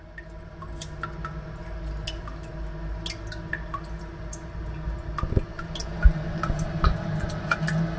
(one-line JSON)
{"title": "Brazo Oriental, Montevideo, Uruguay - casa de elsa, un canto de agua", "date": "2011-03-30 16:20:00", "description": "loveley dripping water in a cistern", "latitude": "-34.87", "longitude": "-56.17", "altitude": "30", "timezone": "America/Montevideo"}